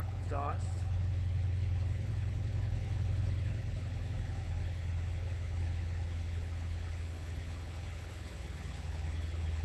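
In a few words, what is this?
car engine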